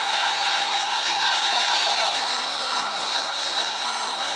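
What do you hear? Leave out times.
HO-scale X 5800 railcar model running, its ESU LokSound V4 decoder playing diesel railcar sound through the model's small speaker over the whir and rattle of its motor, gears and wheels.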